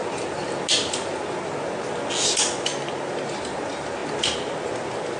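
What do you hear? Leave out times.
Hard plastic parts and joints of a 1/60 Perfect Grade Gundam RX-178 Mk-II model clicking as its arm is moved and posed by hand: a handful of short sharp clicks.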